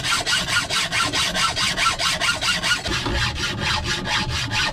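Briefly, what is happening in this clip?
Rhythmic rasping strokes of hand-tool work.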